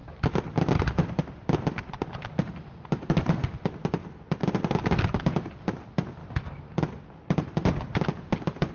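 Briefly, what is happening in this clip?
Professional fireworks display.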